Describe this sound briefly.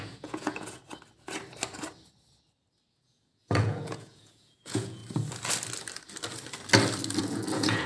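Plastic parts of a helmet chin mount and a smartphone clamp holder being handled and fitted together on a table.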